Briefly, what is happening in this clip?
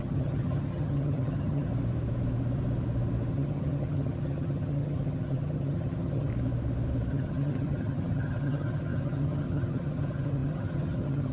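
Diesel freight locomotive's engine running with a steady low drone.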